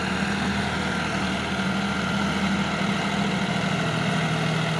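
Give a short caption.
John Deere 5050 tractor's three-cylinder diesel engine running steadily under load as it drives a rear-mounted rotavator through the field.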